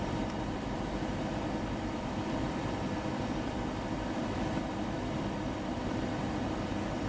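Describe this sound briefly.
Cessna 172's piston engine and propeller running steadily, heard loud inside the cabin on final approach.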